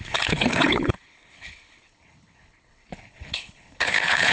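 Water rushing around a white ceramic bowl for about a second, then cutting off abruptly. A similar loud burst of rushing noise, also about a second long and cut off sharply, comes shortly before it near the start.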